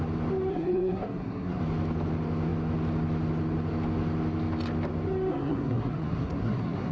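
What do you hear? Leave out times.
Diesel engine of an LDH1360 diesel-hydraulic shunting locomotive running steadily, heard from the cab as it rolls through the yard.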